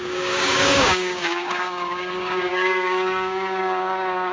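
Racing motorcycles passing at full throttle close by. One goes past at the start and another just under a second in, and each engine note drops sharply in pitch as it passes. A steady engine note follows and slowly fades.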